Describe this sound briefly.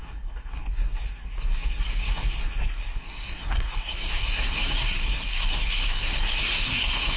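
Wind buffeting the helmet-mounted camera's microphone and tyres running on dry dirt and gravel as a downhill mountain bike descends at speed.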